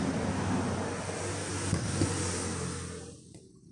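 A motor vehicle's rushing noise with a low hum, fading away near the end; a single click about two seconds in.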